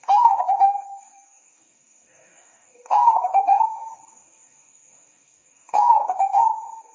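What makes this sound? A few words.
zebra dove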